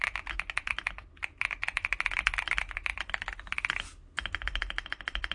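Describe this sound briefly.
GMK67 mechanical keyboard with Boba U4T tactile switches being typed on quickly, a fast run of key clacks.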